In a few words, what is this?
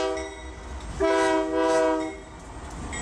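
train horn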